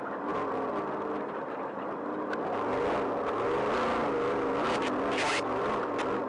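Off-road race vehicle's engine running hard over rough terrain, its revs rising and falling with the throttle. Several sharp knocks and clatters from the vehicle bouncing over rocks come in the second half.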